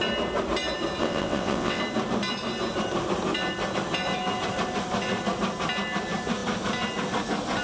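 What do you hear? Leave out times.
Narrow-gauge steam locomotive, the 1875 Baldwin 4-4-0 Eureka & Palisade No. 4.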